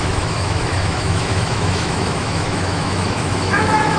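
Steady low rumble of distant road traffic. A faint high tone comes in near the end.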